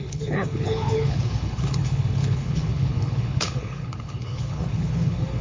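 Low rumble of handling noise on a phone microphone, with a few faint clicks and one sharper click a little past the middle, and a brief murmur of a voice about half a second in.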